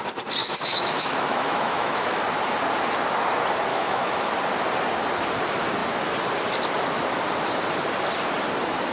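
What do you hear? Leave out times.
Wild birds calling over a steady background hiss.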